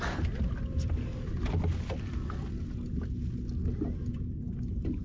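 Sounds of a bass boat sitting on the water: a steady low rumble of water against the hull with a faint hum, and a few thumps, the loudest about one and a half seconds in.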